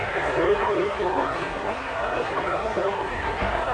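Indistinct voices of footballers and onlookers calling out across the pitch, too far off to make out words, over a steady outdoor background.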